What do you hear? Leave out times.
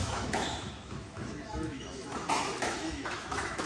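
Squash rally: the hard rubber ball struck by racquets and smacking off the court walls, a run of sharp, irregular impacts echoing in a large hall, with spectators talking.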